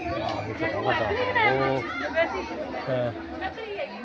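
People talking, several voices overlapping in casual chatter.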